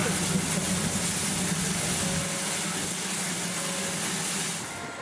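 C11 steam locomotive letting off steam: a loud, steady hiss that cuts off sharply near the end, over a low hum that fades out about halfway.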